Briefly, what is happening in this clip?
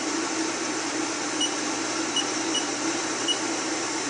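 Keypad beeps from a Haas SR-100 CNC router's control pendant as program keys are pressed: about nine short, identical high beeps at irregular intervals, over a steady low hum.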